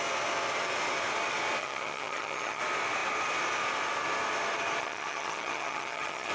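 Blown-film plastic extrusion machine running: a steady whirring hum of motors and air blower, with a few constant whining tones over it.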